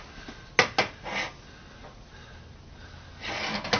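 A few sharp clicks and light knocks of a metal spirit level being set on and shifted across a steel anvil face, with short breathy noises between them.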